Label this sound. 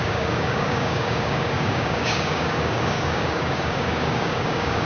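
room noise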